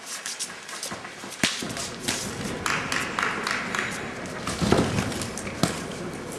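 Sharp thuds and slaps of boxing gloves landing punches, several in quick succession, over crowd noise with shouts.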